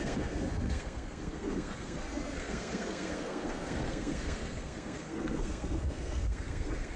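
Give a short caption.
Sea surf washing against the rocks, with wind buffeting the microphone.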